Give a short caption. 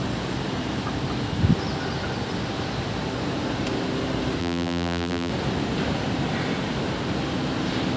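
Steady outdoor ambient roar.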